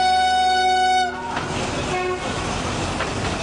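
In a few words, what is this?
train horn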